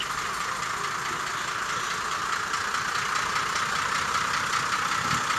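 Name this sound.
truck engine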